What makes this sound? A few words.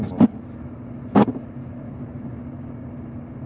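handling noise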